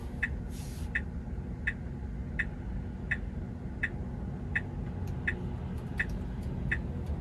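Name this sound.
turn signal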